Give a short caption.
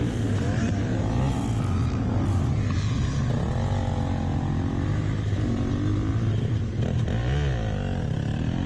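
A field of enduro dirt bikes starting together at a race start.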